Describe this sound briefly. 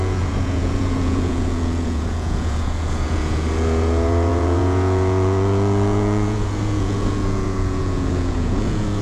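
Motorcycle engine heard from the rider's seat while riding.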